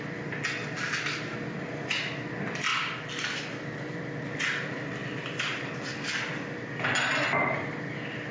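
Green plantain skin being pried and peeled away from the fruit by hand: short scraping, peeling sounds about once a second, a longer one about seven seconds in, over a steady low hum.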